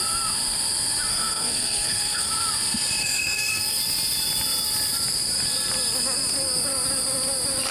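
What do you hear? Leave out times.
Steady high-pitched drone of forest insects.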